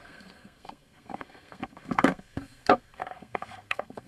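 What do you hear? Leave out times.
Screwdriver working long screws out of a small 12V water pump's plastic housing: a string of irregular small clicks and scrapes, with a few louder clacks scattered through.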